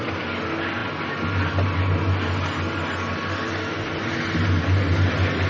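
A moving passenger train heard from inside its corridor: a steady rumble and hiss, with a deep hum that swells twice.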